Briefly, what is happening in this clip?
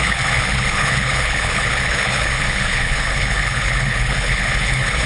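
Steady wind rush and the engine and propeller drone of a Bede BD-4 light aircraft, heard through a wing-mounted camera, during final approach and landing.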